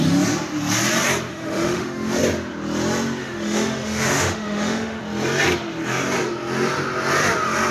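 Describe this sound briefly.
A car's engine revving hard while its rear tyres spin and squeal, throwing up tyre smoke.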